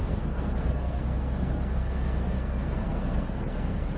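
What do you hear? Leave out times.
Low, steady drone from the ferry Silver Breeze as it passes close by, mixed with wind rumbling on the microphone.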